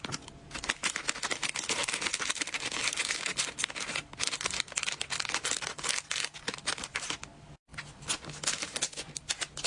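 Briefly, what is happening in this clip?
Thin plastic packaging crinkling and rustling in the hands, with small clicks and taps, as wrapped candies and trinkets are packed into clear plastic bags.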